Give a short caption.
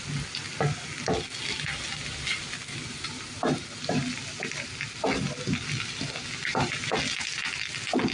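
Chopped onion and garlic sizzling in oil in a nonstick frying pan.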